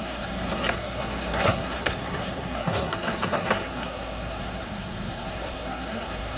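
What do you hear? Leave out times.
Caterpillar crawler excavator's diesel engine running steadily as it digs, its note dipping briefly a few times under load, with sharp metallic clanks and knocks from the bucket and arm scattered throughout.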